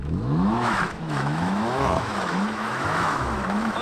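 BMW M4's twin-turbo inline-six revving up and falling back about four times as the car is drifted, with its tires squealing on the pavement.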